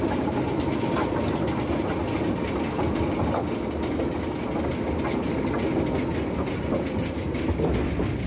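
Granite stone-crushing plant running: a steady, loud mechanical din from the crushers and conveyor belts, with many small ticks and clatters of crushed stone.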